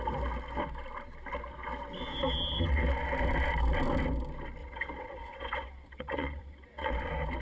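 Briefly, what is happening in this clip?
Water splashing and rushing along the hull of an Optimist sailing dinghy under sail.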